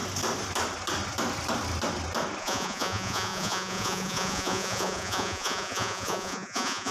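Rapid, regular hammering, about four strikes a second, over a low rumble that drops away near the end.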